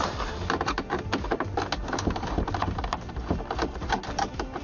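Hand screwdriver undoing screws in the plastic dashboard trim of a Fiat Ducato van: a quick, irregular run of small clicks and ticks from the bit, screws and plastic.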